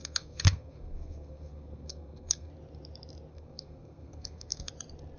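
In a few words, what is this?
soap cutting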